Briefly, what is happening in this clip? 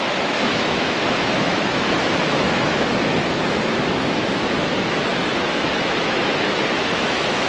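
Surf washing onto a beach.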